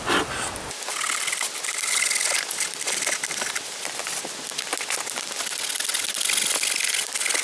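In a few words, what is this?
campfire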